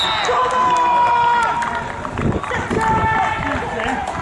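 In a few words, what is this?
whistle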